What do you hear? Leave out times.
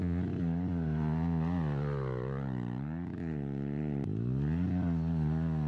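Kawasaki pit bike engine revving up and down over and over while the bike is ridden.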